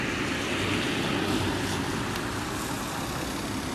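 Steady low rumble with a hiss above it and no distinct events: the background noise of a rural railway station.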